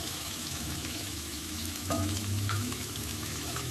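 Small chunks of marinated chicken sizzling in oil in a non-stick pot, stirred with a wooden spoon, with a few faint scrapes and ticks of the spoon about two to three seconds in. The marinade's liquid has cooked off, so the chicken is now frying dry towards golden brown.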